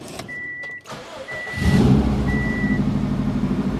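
2007 Subaru WRX STI's turbocharged flat-four started about two seconds in, catching at once and settling into a steady idle, run to circulate freshly changed engine oil. A high warning chime beeps about once a second before it and stops about a second after the start.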